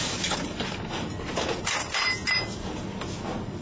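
Long knife cutting through a rolled sheet of sesame nougatine on a marble slab: a few sharp cracks and clicks of the brittle sheet and blade, loudest about halfway through.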